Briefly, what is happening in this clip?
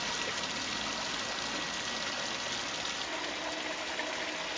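Shallow stream water running and trickling steadily, an even fine splashing with no break.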